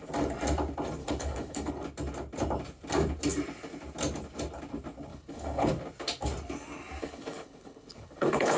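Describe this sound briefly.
Plumbing hand tools and metal fittings being handled: irregular knocks, scrapes and clinks as a drain-off valve is worked loose and a copper pipe on a hose is offered up in its place.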